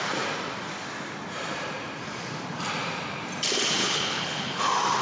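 A man breathing hard from exertion during a barbell workout. About three and a half seconds in there is a sudden loud breath as he pulls the bar off the floor.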